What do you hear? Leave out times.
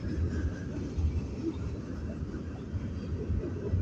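Freight cars of a passing manifest train rolling by: a steady low rumble of steel wheels on the rails.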